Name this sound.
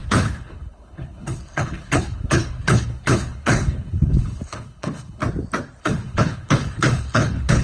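hammer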